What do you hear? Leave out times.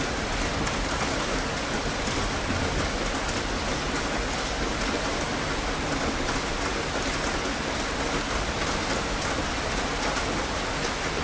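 Steady rain falling, an even hiss of many drops at a constant level.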